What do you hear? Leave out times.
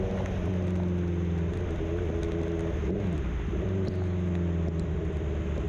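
Sport motorcycle's engine running while being ridden on a wet road, its note shifting down and up several times, over a steady rush of wind and road noise.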